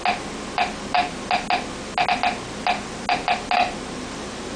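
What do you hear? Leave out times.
Home-built Geiger counter clicking out counts at random intervals, each count a short pitched click, as its tube picks up radiation from a smoke detector's americium-241 source.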